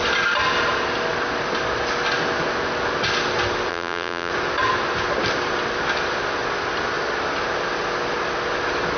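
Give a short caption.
Scattered metallic clinks and knocks at irregular intervals as an Audi TFSI engine hanging from a shop crane is worked by hand into the engine bay, over a steady background hum.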